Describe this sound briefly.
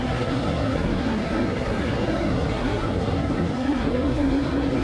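Snowmobile engine running steadily at trail speed.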